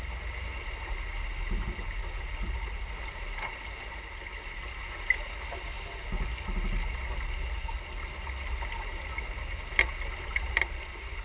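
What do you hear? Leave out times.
Wind buffeting the microphone and water rushing past the hull of a sailing yacht under way.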